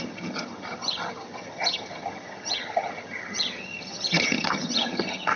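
A miniature schnauzer mouths and noses at a coconut on a rough path, making scattered short scrapes and clicks of teeth and husk. The loudest come about four and a half seconds in.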